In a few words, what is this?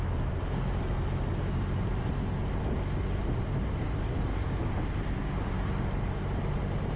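motorcycle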